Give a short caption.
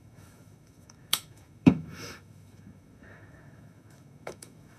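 Plastic craft-paint bottles handled on a tabletop.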